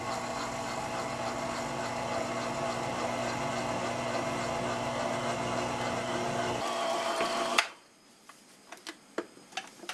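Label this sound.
stand mixer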